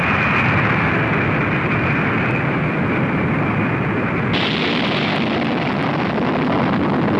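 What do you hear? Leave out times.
B-52 Stratofortress jet engines running at high power.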